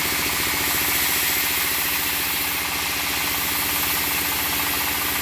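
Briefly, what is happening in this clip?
Vertical band sawmill running steadily, powered by a stationary engine, as a log is fed slowly into the blade, sawing.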